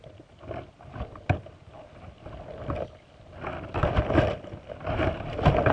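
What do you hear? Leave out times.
Muffled underwater rushing of moving water around a submerged camera, with scattered knocks and clicks.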